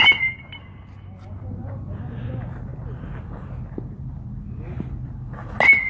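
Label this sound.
baseball bat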